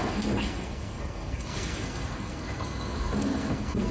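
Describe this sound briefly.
Scattered clicks, knocks and scuffs of hands working on the plastic and metal parts of a Konica Minolta Bizhub 368e copier as it is taken apart.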